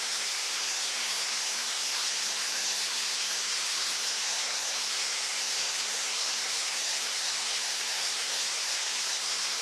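Waterfall with a strong flow pouring steadily, a constant hissing rush of water.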